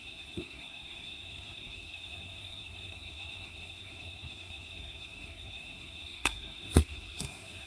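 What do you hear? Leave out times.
Insects chirring steadily in two high, finely pulsing tones.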